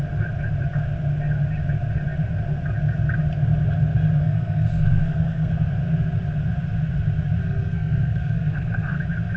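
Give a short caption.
Steady low rumble of an Airbus A320's cockpit as the airliner taxis.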